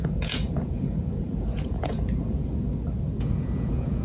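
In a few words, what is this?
clicks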